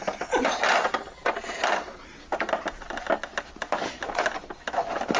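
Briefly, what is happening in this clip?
Hard plastic clicks, knocks and rattles from a Trixie Move2Win dog strategy board as a dog pushes its sliders and drawers with nose and paws, coming irregularly throughout.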